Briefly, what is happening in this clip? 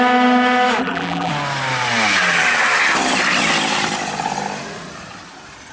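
Two-stroke Beta Ark scooter with a Malossi 70 cc cylinder and Malossi exhaust running flat out with a steady high-pitched note.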